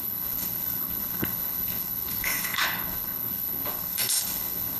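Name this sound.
water tap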